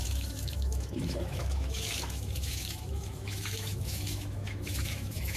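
Water splashing and dripping as it is scooped and poured by hand over a wet dog's coat during a bath, in uneven small splashes over a steady low rumble.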